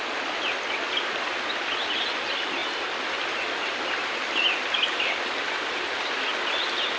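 Birds chirping now and then over a steady rushing hiss of outdoor background noise.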